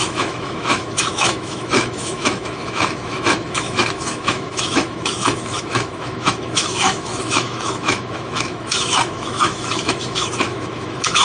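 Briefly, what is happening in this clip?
Powdery frozen ice crunching as it is chewed close to the microphone.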